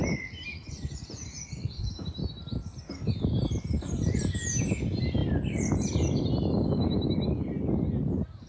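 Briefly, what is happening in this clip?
Several small birds chirping and trilling in the trees throughout.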